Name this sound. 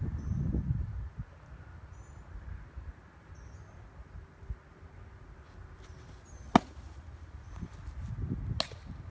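catcher's mitt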